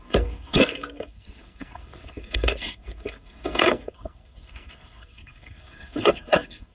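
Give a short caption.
Sharp metal-on-metal clinks and knocks, about eight in irregular bunches, from a screwdriver prying and striking at the rusty bevel gears inside an old hand drill's gear housing. A couple of them leave a short ringing tone.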